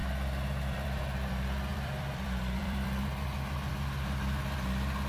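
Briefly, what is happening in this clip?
Heavy diesel engine of earthmoving machinery running steadily at low, even revs.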